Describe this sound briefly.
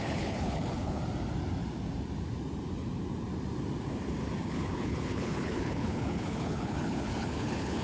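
Surf breaking and washing up the beach, under a steady low rumble of wind buffeting the microphone.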